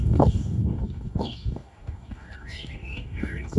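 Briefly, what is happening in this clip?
Small songbirds chirping and twittering in quick, gliding calls, over the walker's footsteps thudding steadily.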